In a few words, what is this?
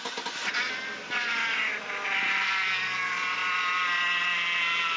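car engine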